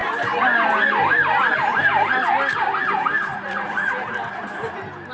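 Emergency vehicle siren in a fast up-and-down yelp, with more than one siren overlapping. It grows louder about half a second in and fades over the last two seconds.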